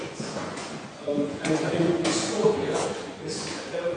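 Indistinct talk of people standing around in a room; no words come through clearly.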